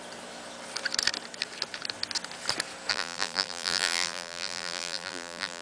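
Camera handling noise: a rapid, irregular run of small clicks and taps about half a second in, thinning out near the end, as the camcorder is moved and repositioned. A faint steady hum runs underneath.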